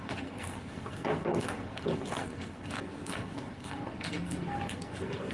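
Popcorn being chewed: irregular crunches and mouth clicks, the loudest two close together about a second in.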